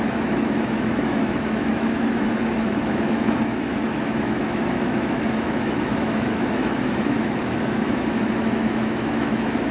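Volvo crawler excavator's diesel engine running at steady revs, a constant low drone with hiss, while it works under load to pull an overturned dump truck upright.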